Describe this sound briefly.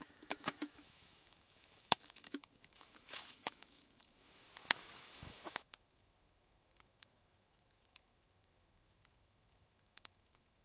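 Wood campfire crackling with sharp pops, mixed with metal clinks as a cast kettle and its lid are handled.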